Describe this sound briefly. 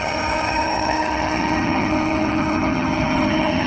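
500-size electric RC model helicopter flying low passes: a steady whine from the motor and gears over the whirr of the rotor blades, the tone sweeping down and back up as it passes back and forth.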